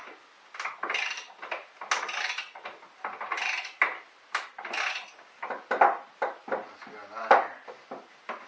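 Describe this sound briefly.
A hand tool working a piece of wood held in a bench vise.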